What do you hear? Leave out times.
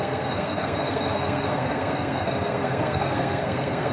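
Hastings diesel-electric multiple unit idling steadily while standing still: an even low engine note with a thin, steady high-pitched whine over it.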